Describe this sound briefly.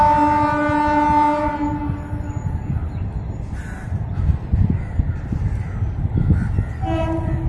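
Horn of an Indian Railways WAP7 electric locomotive sounding two long blasts as its train approaches.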